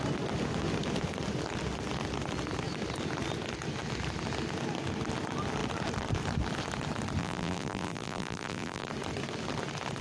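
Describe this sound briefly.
Steady rain falling on a flat concrete rooftop covered in standing water, with many separate drop hits heard as fine ticks.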